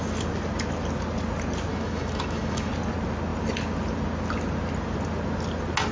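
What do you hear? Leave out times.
Eating sounds at a table: faint chewing and scattered light clicks of utensils against food containers.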